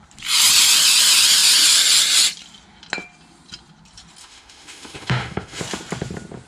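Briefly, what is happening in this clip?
Aerosol brake parts cleaner spraying onto an automatic transmission valve body in bursts. It starts with a quick string of short squirts.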